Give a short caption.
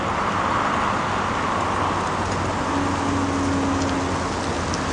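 Steady traffic noise from a busy multi-lane road, with a long column of bicycles rolling past.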